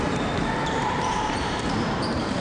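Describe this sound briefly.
Many basketballs dribbled at once on a hardwood gym floor: a steady clatter of overlapping bounces, with short high squeaks scattered through it, echoing in a large hall.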